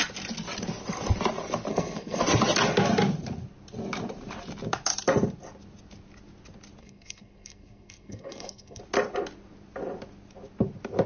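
Rustling and handling noise as a mini ceiling fan is taken out of its cardboard box, loudest about two and a half seconds in, with a sharp knock near the middle. After that come scattered light clicks and knocks from the plastic fan body and its coiled cord being handled.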